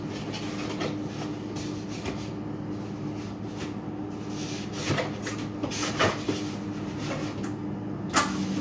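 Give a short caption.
Items being shifted and set down inside an open freezer compartment: a few short knocks and clatters.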